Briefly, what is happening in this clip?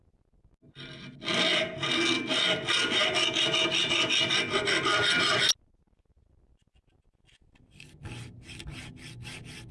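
Hand file rasping on the steel of a falchion blade clamped in a vise.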